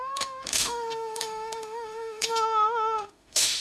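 Protective plastic film being peeled off a metal power conditioner, with a few sharp crackles, under a long, high, slightly wavering tone that breaks once just under a second in and stops a little after three seconds.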